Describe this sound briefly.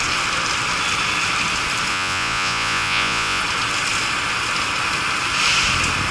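Fire hose spraying water on a burnt-out bus.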